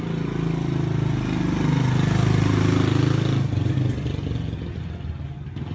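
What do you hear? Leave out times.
Road traffic: motor vehicles passing. The loudest.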